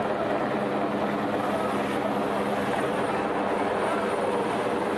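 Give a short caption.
Steady droning hum of a helicopter hovering overhead, holding an even level throughout.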